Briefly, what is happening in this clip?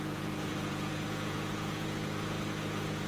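Honda GCV160 single-cylinder mower engine running steadily at an even speed with the choke open.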